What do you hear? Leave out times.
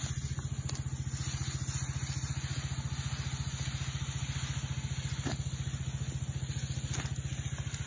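Small Robin petrol engine running steadily at constant speed, driving a Shancin power sprayer pump, with the steady hiss of herbicide spray from the hand lance on top.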